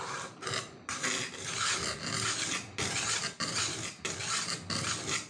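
A flat grey stone rubbed back and forth over a wet whetstone, stone on stone: a gritty scraping in repeated strokes, about one a second, with brief pauses at each change of direction.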